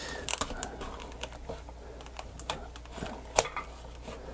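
Clear plastic blister packaging crackling and clicking as a knife cuts along its edge, in irregular small clicks with one sharper snap about three and a half seconds in.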